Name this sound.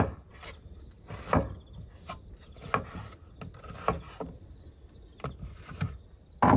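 chopping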